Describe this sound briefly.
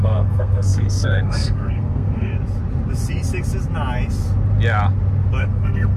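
Cabin drone of a C7 Corvette Z06's supercharged 6.2-litre V8 and road noise while cruising at about 55 mph.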